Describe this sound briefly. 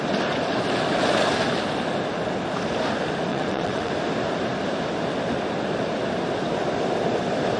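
Ocean surf.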